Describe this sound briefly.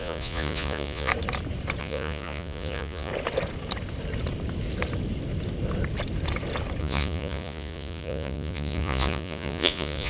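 Mountain bike riding over leaf-covered dirt singletrack: a steady rumble of the tyres on the trail, with frequent clicks and rattles from the bike.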